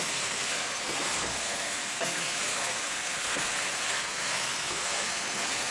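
Rice, sausage and vegetables sizzling steadily as they fry in a pot, stirred with a wooden spatula that scrapes and taps the pot a few times.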